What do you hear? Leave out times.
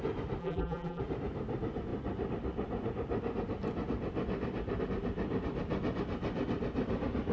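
Steam locomotive hauling a passenger train, its exhaust getting steadily louder as it approaches.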